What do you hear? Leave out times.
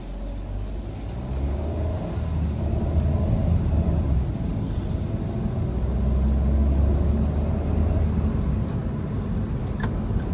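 Car cabin noise while driving.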